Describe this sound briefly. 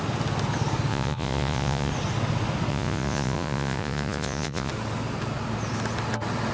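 Outdoor ambience of a steady low motor hum.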